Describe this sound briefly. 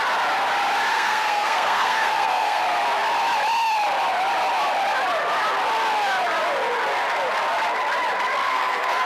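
Ballgame crowd noise: many voices chattering and calling out at once, with no clear words.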